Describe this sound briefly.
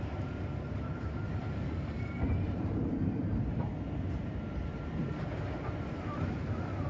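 Komptech Terminator Xtron waste-wood shredder running under load, its CAT C13 diesel engine droning steadily beneath the crunch of wood being shredded. A thin, wavering high whine runs throughout, with a few brief knocks.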